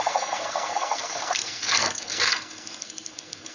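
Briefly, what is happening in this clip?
Hand floor pump being worked in quick, even strokes to inflate a motorcycle inner tube.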